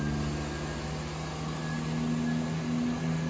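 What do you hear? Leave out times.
ScotRail Class 158 diesel multiple unit pulling away from the platform.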